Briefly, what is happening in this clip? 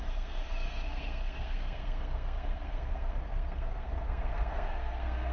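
Loud, steady rush of wind on the microphone and road noise from a follow car driving at speed, with a constant low rumble underneath.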